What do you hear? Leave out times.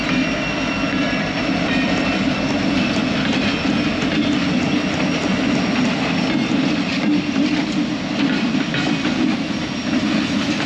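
A diesel freight train passing slowly.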